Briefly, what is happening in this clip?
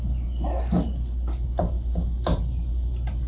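Wooden spoon stirring and scraping ground meat in a stainless steel pot.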